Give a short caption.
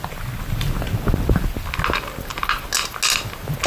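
Toy poodle eating its dinner from a bowl.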